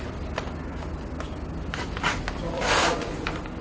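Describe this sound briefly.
Thread being drawn through leather as a shoe is hand-stitched.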